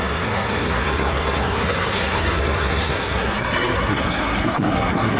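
Diesel freight locomotives pulling away with a steady low engine rumble and a thin high whine that slowly falls in pitch in the second half. Toward the end, wind starts buffeting the microphone in irregular thumps.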